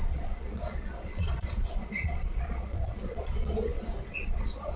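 Computer keyboard keys clicking in a run of light, uneven taps as a word is typed, over a low background hum. A steady hiss sets in at the very end.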